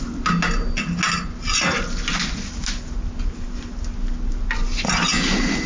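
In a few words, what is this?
brake rotor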